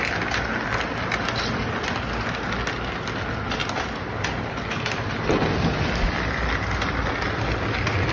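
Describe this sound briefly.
Electric model train running along its track: a steady running noise with many small clicks from the wheels on the rails.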